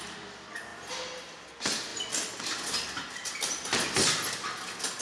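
Boxing-gloved punches landing on a hanging heavy bag: a few dull thuds, the first about one and a half seconds in and more in the second half.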